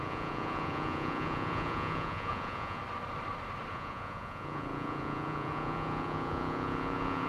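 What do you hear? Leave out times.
Moto Guzzi V35's small air-cooled V-twin running on the move, pulling through the gears.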